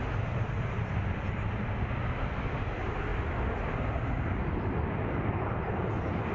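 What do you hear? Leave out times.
Jet engines of a Boeing 767-300ER, General Electric CF6 turbofans, running at high power on the takeoff roll.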